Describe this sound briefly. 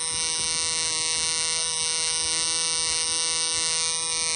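AE 0.2 c.c. model diesel engine, a tiny two-stroke compression-ignition engine, running steadily at high speed with a high-pitched buzz.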